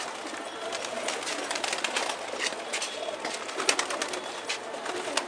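A flock of male domestic pigeons cooing, with short wing flaps and clicks of the birds moving about.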